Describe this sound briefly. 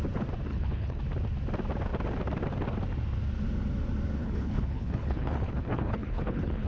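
Single-engine light aircraft's engine and propeller droning steadily, heard from inside the cabin, with wind rushing and buffeting the microphone in gusts.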